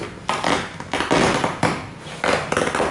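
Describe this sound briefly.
Nike Air Force 1 sneakers stomping and grinding on a torn plush dinosaur and its loose stuffing on a wooden floor.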